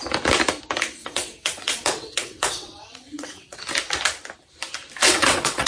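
Clear plastic zip-top bag crinkling and crackling as it is handled and pulled open, in quick irregular crackles, with a brief lull about three and a half to four and a half seconds in and a louder burst just after.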